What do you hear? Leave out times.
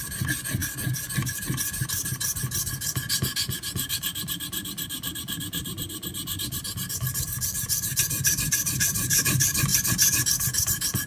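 CPM 3V steel knife blade stroked steadily back and forth across a 1000-grit Shapton Pro waterstone: a continuous scraping rub.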